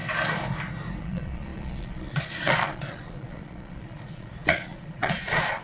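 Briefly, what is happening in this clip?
Metal spoon scraping and tapping against a mixing bowl as stiff-beaten egg whites are folded into a soaked-bread mass: a few short scrapes.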